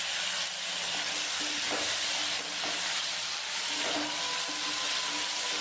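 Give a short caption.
Potato chunks, tomato and sliced onion sizzling in hot oil in a non-stick kadai, stirred with a wooden spatula that knocks against the pan a few times.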